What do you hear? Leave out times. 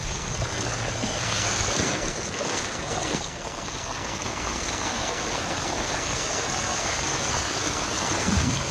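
Steady rushing and splashing water from water slides and a shallow splash pool, heard close up, with a few brief louder splashes.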